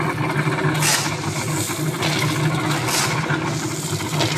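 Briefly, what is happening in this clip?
Portable concrete mixer running steadily with its drum turning.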